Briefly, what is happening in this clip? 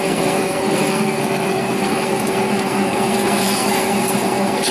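Steady low engine and road hum heard from inside a moving car's cabin.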